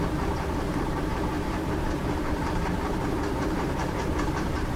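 Steady hum and hiss of the recording setup, with a run of quick, faint clicks from about two seconds in: a computer mouse being clicked and its scroll wheel turned.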